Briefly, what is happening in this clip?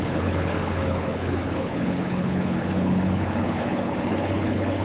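TransPennine Express Class 185 diesel multiple unit running along the platform, its Cummins diesel engines giving a deep note that shifts pitch in steps.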